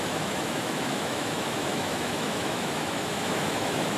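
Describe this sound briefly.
Tea-processing machinery running in the factory hall: a steady, even rushing noise that does not change.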